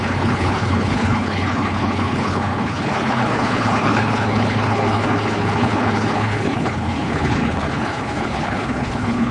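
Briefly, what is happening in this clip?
The engine of a 1987 Ford C-Series garbage truck running as it drives, heard from inside the cab. Its note steps up and down a few times as the engine speed changes.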